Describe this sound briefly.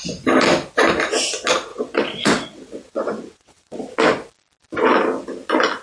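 Small plastic Lego bricks clicking and clattering as pieces are picked out of a loose pile on the table and pressed together, a string of short irregular clicks and taps.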